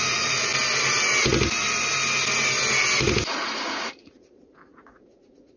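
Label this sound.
power tool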